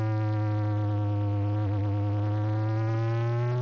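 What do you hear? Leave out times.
Abarth 1.4-litre turbocharged four-cylinder engine of a Tatuus Formula 4 single-seater, recorded onboard at speed on a circuit. The engine note falls and rises through a series of corners.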